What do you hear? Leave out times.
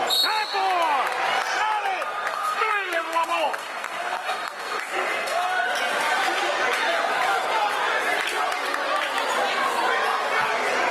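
Basketball game in a gym: a ball bouncing on the hardwood court, with chatter and shouts from players and spectators throughout, echoing in the hall.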